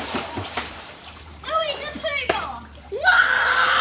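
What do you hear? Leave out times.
Children's voices calling out and yelling.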